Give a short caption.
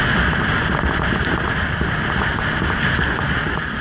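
Wind buffeting the camera microphone over the rumble and rattle of a mountain bike rolling fast on a dirt road.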